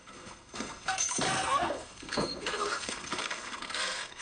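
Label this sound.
paper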